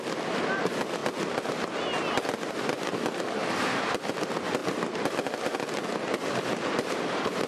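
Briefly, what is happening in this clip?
Daytime fireworks going off in a continuous, dense barrage of crackling bangs without let-up.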